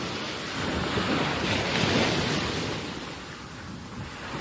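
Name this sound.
wind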